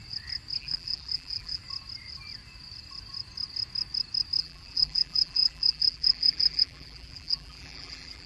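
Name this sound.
cricket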